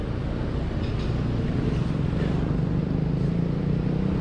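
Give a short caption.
Steady low rumble of a motorbike ride along a city street, the bike's engine mixed with the road noise of passing scooters and traffic.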